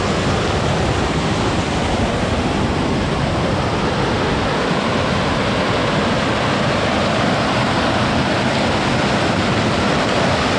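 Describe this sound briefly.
Rushing water of a mountain creek with small waterfalls, a steady loud rush.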